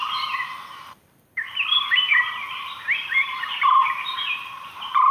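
Birds chirping, many short falling notes overlapping one another, with a brief cut to silence a little after half a second in.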